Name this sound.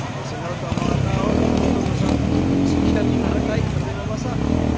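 truck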